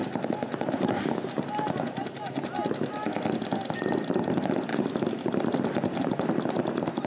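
Paintball markers firing rapid, overlapping streams of shots from several guns at once, with voices calling out over the fire.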